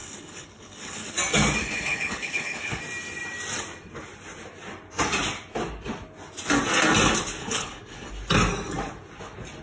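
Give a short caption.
Tandoori-marinated chicken cooking in a pan.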